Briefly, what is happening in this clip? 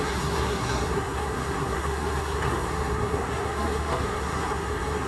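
Heavy diesel engines running steadily under load as a CAT 320 excavator's bucket rakes soil out of a raised steel dump-truck bed.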